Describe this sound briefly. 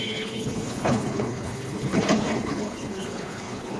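Kobelco crawler excavator's diesel engine running steadily, its pitch dipping and rising under hydraulic load as the arm digs and swings, with about five sharp knocks as the bucket works the soil.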